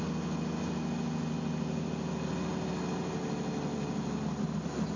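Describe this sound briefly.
Truck engine running steadily under way, heard from inside the cab.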